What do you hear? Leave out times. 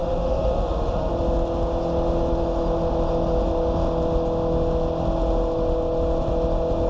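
Honda CB650R's inline-four engine running at a steady highway cruise, its note holding a nearly even pitch, with wind rumbling on the microphone.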